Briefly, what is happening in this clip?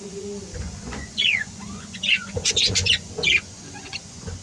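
Budgerigars chirping.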